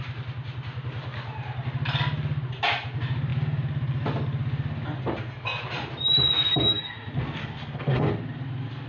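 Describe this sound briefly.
A white plastic table and the things on it being handled and moved on a concrete floor: scattered knocks, clatters and a short high squeak of a leg scraping.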